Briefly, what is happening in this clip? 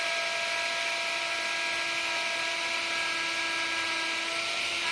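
Electric plunge router running at speed, its bit cutting into a wooden board as it is guided along a pattern. It makes a steady whine over a hiss, with its tones shifting now and then as the cut goes on.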